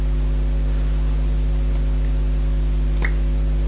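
Steady low electrical hum in the recording with no other sound, apart from a single faint click about three seconds in.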